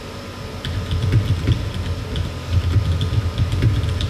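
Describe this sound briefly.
Typing on a Das Keyboard 4 Ultimate mechanical keyboard.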